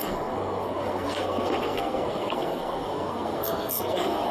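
Steady rush of shallow river water flowing over stones, with a small splash about four seconds in as a hooked barbel thrashes at the surface.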